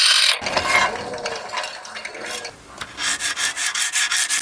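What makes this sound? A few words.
sandpaper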